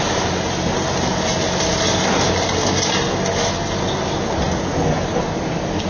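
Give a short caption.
Long-reach demolition excavator running steadily while its attachment breaks into the concrete facade of a building. Concrete cracks and debris falls in several sudden crunches.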